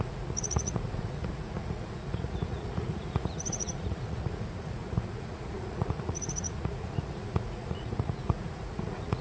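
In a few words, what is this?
Japanese accentor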